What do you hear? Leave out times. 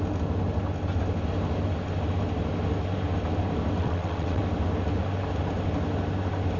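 Hoover Vision Tech condenser tumble dryer and Samsung washing machine running together mid-cycle: a steady, unchanging machine hum with a strong low drone.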